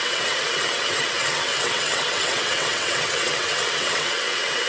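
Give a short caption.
Electric hand mixer with a single whisk beater running steadily at constant speed, beating egg yolks in a glass bowl until they lighten in colour. The motor's even whir carries a faint high whine.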